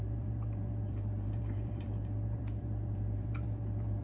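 Steady low electrical hum with faint, irregular small clicks, about two a second.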